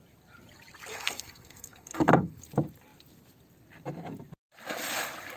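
Sea water lapping and splashing around a wooden outrigger boat, with two dull thumps a little over one and a half seconds in and a burst of splashing near the end.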